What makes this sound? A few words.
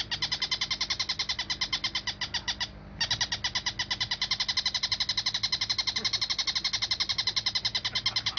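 dollarbird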